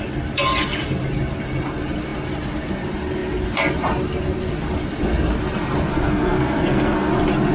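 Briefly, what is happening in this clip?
Metal spatula striking and scraping a large wok while stir-frying a big batch.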